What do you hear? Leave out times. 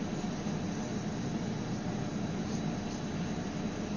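Steady room noise: an even low hum with hiss, like an air conditioner running.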